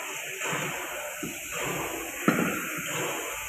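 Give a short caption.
Car-workshop clatter: irregular knocks and scraping of tools and parts being handled at a car on a service lift.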